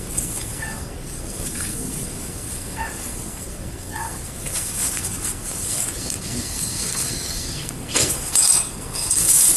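Japanese maple leaves and twigs rustling close by as the branches are handled during pruning, in irregular loud bursts from about eight seconds in. Before that, a few faint short barks of a distant dog.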